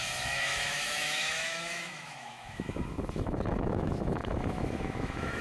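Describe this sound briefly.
Two-stroke 125 cc racing kart engines buzzing round the track, their pitch rising and falling through the corners and climbing as the karts accelerate past.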